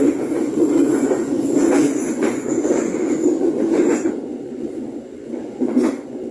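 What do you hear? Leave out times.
Local passenger train running along the track, heard from its last carriage: a steady rumble with a few knocks of the wheels over rail joints.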